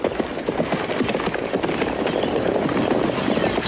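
Hoofbeats of a troop of cavalry horses riding in: many hooves clattering in a dense, irregular patter.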